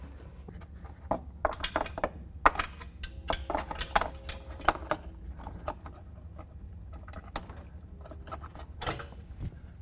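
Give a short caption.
Irregular clinks and light knocks as metal hose clamps and a silicone turbo charge tube are handled and pushed onto their pipe, over a low steady hum.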